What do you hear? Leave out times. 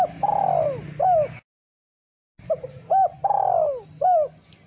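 Spotted dove cooing: phrase after phrase of short coos, each phrase carrying one longer coo that falls in pitch, with brief gaps of silence between phrases.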